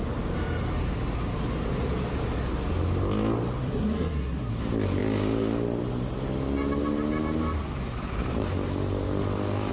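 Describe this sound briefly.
Road traffic heard from a bicycle on a city street.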